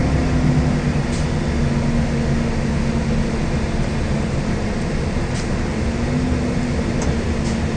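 Interior of a 2008 Gillig Phantom transit bus under way: its Cummins ISL diesel engine running steadily under the road noise, with a few faint light ticks.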